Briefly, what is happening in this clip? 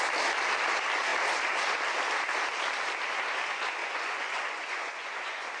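Audience applauding, slowly dying down.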